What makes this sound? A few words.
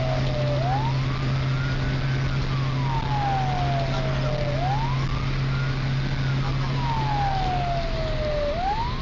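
siren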